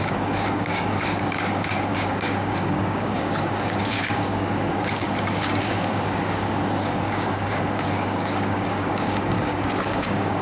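Light clicks and short scrapes of small metal and plastic parts being handled, as a metal atomizer is screwed onto the threaded atomizer port of a phone-case vape, over a steady low hum.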